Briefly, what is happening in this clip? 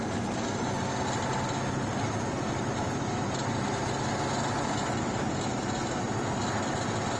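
A vehicle's engine running steadily with tyre and road noise as it drives over a rough dirt forest track, heard from inside the cabin.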